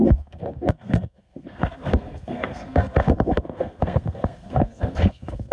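Handling noise from a phone held up close as it is moved about: a quick, uneven run of knocks, bumps and rustles.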